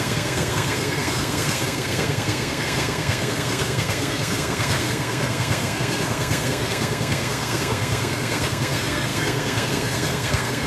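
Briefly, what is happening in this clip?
A long freight train of open-top gondola wagons rolling past at speed, its wheels running steadily over the rails.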